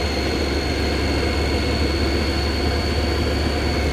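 Triumph Street Triple 675's inline three-cylinder engine running while the motorcycle rides at a steady pace, a deep rumble under a steady high whine.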